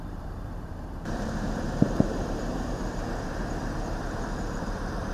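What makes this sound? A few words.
car engine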